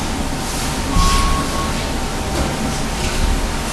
Alte City Pension, Rankestraße - morning staircase activity
tenants and hotel guests walking up and down the stairs, leaving the building for breakfast. someone still using the dail-up connection. rustle of winder jackets. so dominant and present yet hardly noticeable in the whole set of everyday sounds. one of many sounds we filter out i guess.
9 December, 08:36